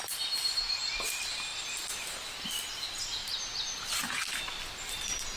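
Woodland ambience: birds calling in short, high, thin notes, with a few rustles and crackles of dry leaf litter and paper, the strongest about four seconds in.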